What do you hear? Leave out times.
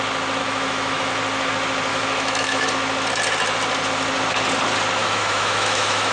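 Steady hum of idling construction machinery.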